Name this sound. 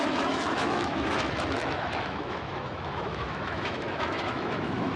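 jet aircraft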